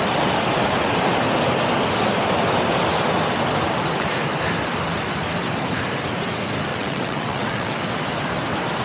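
Fast, turbulent mountain river rushing over rocks: a steady, even wash of water noise.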